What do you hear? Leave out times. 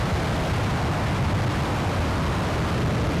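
RS-25 liquid-hydrogen rocket engine, a former space shuttle main engine, firing on a test stand: a loud, steady rushing roar that holds unbroken.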